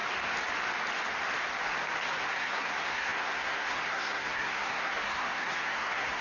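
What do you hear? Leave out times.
Large audience applauding steadily in a concert hall.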